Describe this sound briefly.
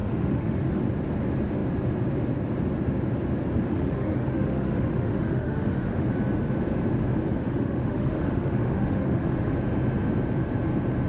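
Steady cabin noise inside an Airbus A321-200 airliner in flight: the jet engines and rushing airflow make an even low roar, with a faint high steady whine over it.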